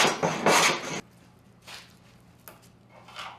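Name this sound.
hand plane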